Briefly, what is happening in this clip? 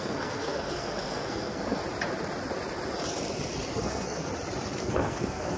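Sea water rushing along the side of a moving ship's hull, with wind buffeting the microphone: a steady rushing noise.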